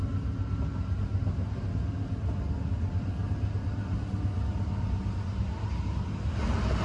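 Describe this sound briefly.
Class 323 electric multiple unit heard from inside the passenger saloon while running: a steady low rumble from the wheels and track, with faint whining tones that slowly slide in pitch.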